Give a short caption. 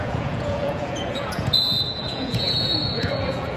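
Indoor volleyball play in a large gym: the ball being struck, shoes squeaking on the court floor, and players shouting and calling, echoing in the hall.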